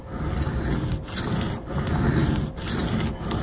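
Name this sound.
sharpening stone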